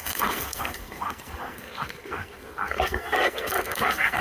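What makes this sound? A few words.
dog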